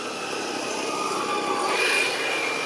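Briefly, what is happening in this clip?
Motor vehicles passing by, the noise swelling and fading.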